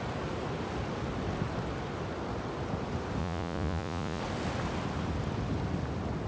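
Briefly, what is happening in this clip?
Ocean surf breaking and foam washing over the shore.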